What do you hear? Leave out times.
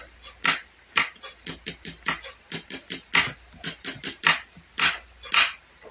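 Fingers typing or tapping.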